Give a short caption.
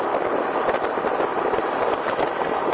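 Yamaha Kodiak 450 ATV's single-cylinder four-stroke engine running steadily while riding along a gravel road, mixed with the noise of the tyres on gravel.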